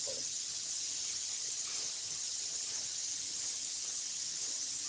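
Steady, loud hiss from a pot of water heating on a gas stove burner.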